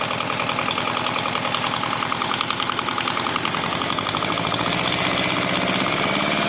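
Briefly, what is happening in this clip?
Kubota two-cylinder diesel engine running while driving a car alternator that is charging two batteries.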